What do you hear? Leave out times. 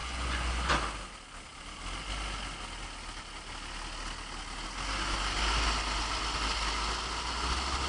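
Hino Ranger 500 dump truck's diesel engine running, its revs rising and falling as the truck maneuvers.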